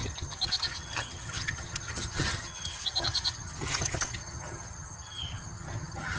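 Goats bleating over a low outdoor rumble, with scattered short clicks.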